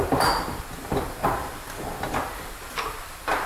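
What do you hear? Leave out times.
Hammer blows on wood as the steamed oak board is secured in the wooden bending jig.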